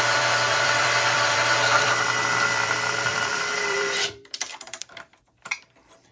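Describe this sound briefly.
Vertical milling machine's spindle motor running with a steady hum.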